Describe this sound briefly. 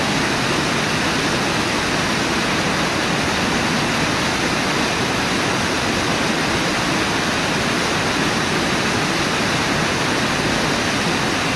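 Steady rush of a small waterfall pouring into a river pool, even and unchanging.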